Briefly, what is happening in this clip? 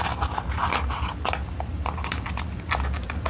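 A sheet of origami paper being folded and creased by hand: faint rustling and crinkling with scattered sharp crackles.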